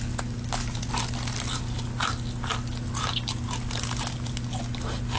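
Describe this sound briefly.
Close-miked biting and chewing of crispy breaded fried chicken: a run of crackling crunches from the fried crust, with a few sharper crunches standing out, over a steady low hum.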